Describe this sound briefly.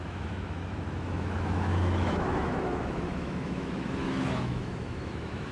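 Roadside traffic.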